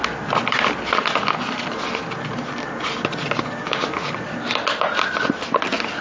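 Folded paper box being handled and pressed into shape: light paper crinkling and rustling with small taps, in two clusters, about a second in and again near the end.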